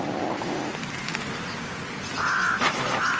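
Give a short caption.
Kitten chewing a mouse.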